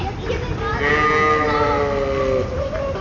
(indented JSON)
{
  "title": "Schonbrunn tourist sheep, Vienna",
  "date": "2011-08-18 14:25:00",
  "description": "sheep in the touristy Schonbrunn park",
  "latitude": "48.18",
  "longitude": "16.31",
  "altitude": "243",
  "timezone": "Europe/Vienna"
}